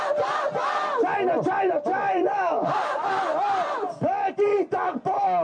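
Protesters chanting slogans, led by a man shouting them: loud, quick, rhythmic shouts that run on without a break.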